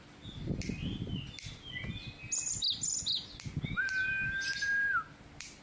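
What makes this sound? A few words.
tit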